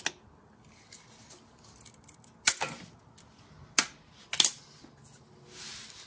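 A ratchet and hex socket on a transmission drain bolt, giving four sharp metallic clicks and clanks as the bolt is worked loose and the tool comes away, the loudest about two and a half seconds in. A short soft rustle follows near the end.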